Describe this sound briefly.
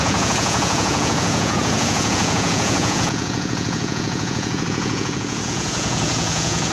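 Powered paddy threshing machine running steadily, its spiked drum beating the grain out of rice bundles fed in by hand: a loud, dense mechanical clatter over a low hum.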